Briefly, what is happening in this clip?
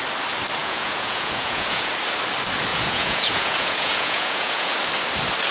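Steady hiss of wind blowing through grass and reeds.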